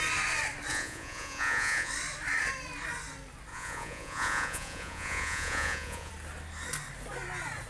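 Harsh bird calls repeated every second or so, over a low steady hum that stops near the end.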